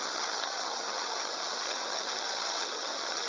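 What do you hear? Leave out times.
Waterfall pouring into a pool, a steady, even rush of splashing water.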